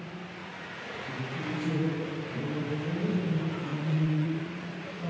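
A man's voice through a microphone and loudspeaker chanting long, held notes, starting about a second in after a short stretch of room noise.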